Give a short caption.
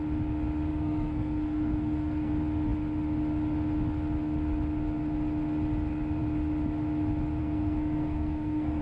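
Small outboard motor running at a steady speed under way, holding one even pitch. It is running again after a mouse-chewed spark plug wire was repaired.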